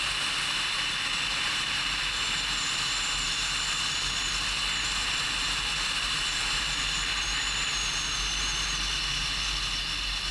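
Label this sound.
aircraft engine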